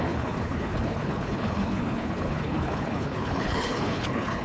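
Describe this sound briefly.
Steady low rumbling ambient noise of a busy indoor market hall full of shoppers.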